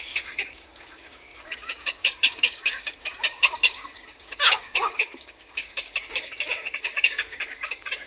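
Black-crowned night heron chick begging from the nest: faint runs of rapid ticking calls, with one louder call about halfway through.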